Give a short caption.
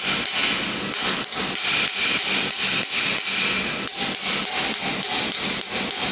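Hammer blows in a fast, even rhythm on a hot steel gauntlet plate held over a square steel stake, forging the plate to narrow its metacarpal extension.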